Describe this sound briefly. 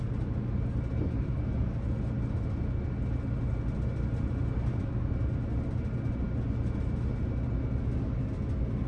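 Naturally aspirated Detroit Diesel 6-71 two-stroke inline-six in a 1978 Crown school bus, heard from inside the cabin, running at a steady speed while the bus cruises on the highway. The drone holds one even pitch throughout, with no revving or shifting.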